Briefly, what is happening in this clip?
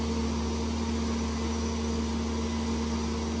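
Boat travel lift running steadily as it hoists a catamaran on its slings: a constant low engine and hydraulic drone.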